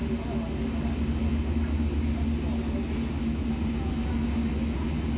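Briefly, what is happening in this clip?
A Star Ferry's engine runs as a steady low rumble with a constant hum above it, heard from on board the passenger deck.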